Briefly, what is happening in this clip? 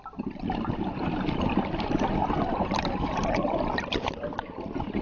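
Scuba diver breathing through a regulator underwater.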